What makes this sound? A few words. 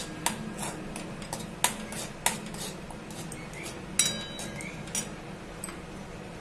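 spoon stirring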